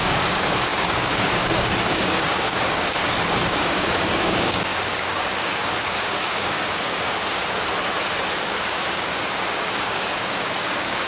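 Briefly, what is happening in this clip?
Steady rain falling, a dense even hiss with scattered sharper drop ticks.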